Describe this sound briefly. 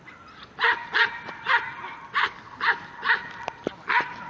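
Herding dog barking repeatedly at cattle: sharp, high-pitched barks in quick runs.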